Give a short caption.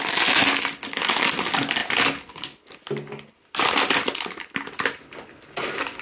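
Foil blind-box bag and thin clear plastic wrapping crinkling in the hands as a toy figurine is unwrapped. It comes in bursts of crackling with short pauses.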